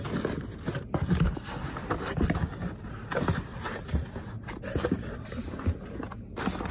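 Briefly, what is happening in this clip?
Cardboard shipping box being opened by hand: packing tape tearing, cardboard flaps and an inner box handled, and plastic air-pillow packing crinkling.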